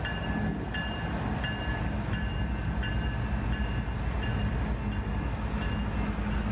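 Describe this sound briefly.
Double-stack intermodal freight train's well cars rolling past, a steady heavy rumble of steel wheels on rail.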